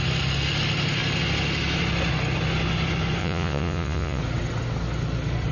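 Heavy-duty pickup truck engine running steadily as it drives past towing a loaded snowmobile trailer, with a low steady hum and road and tyre noise, easing off slightly as it moves away.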